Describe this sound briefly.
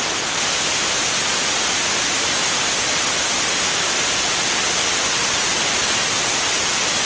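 Steady, loud rushing hiss of airflow over a wing-mounted camera at flight speed, bright and even with no change in level.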